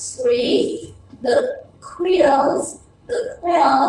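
Speech only: a voice talking in short phrases.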